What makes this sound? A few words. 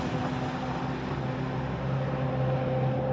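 drift car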